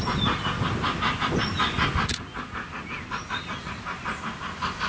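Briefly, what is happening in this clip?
Steam locomotive approaching under power, its exhaust chuffing in an even rhythm.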